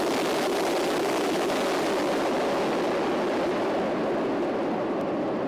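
SEPTA Market-Frankford El subway train storming past in the tunnel, a loud, steady rumble and rush of steel wheels on rail whose highest part fades toward the end.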